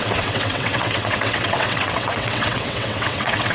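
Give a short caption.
Chicken wings deep-frying in hot oil in an open electric deep fryer: a steady, dense crackle and sizzle of bubbling oil, the wings well into the fry and crisping up.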